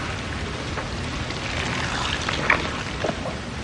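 Steady rain falling, an even hiss with a few faint drips or taps.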